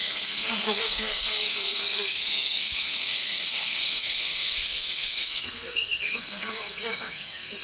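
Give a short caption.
A steady, high-pitched chorus of insects.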